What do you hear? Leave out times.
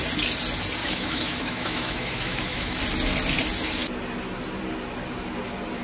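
Kitchen tap running over strawberries held in the hands above a plastic colander in a stainless steel sink.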